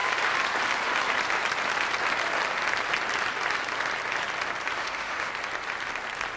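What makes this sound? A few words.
applause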